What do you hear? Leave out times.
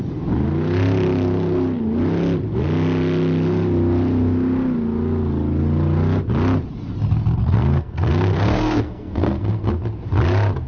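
Monster truck engine revving hard, its pitch climbing and falling as the throttle is worked.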